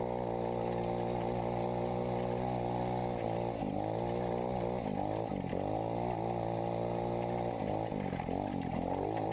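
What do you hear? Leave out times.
Kandi 150cc dune buggy's single-cylinder four-stroke engine running under load, its pitch repeatedly dropping and climbing again as the throttle is lifted and reapplied, about half a dozen times.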